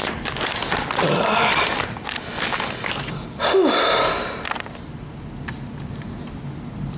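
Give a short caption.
Camera handling noise: fingers rubbing and knocking against the camera body and microphone.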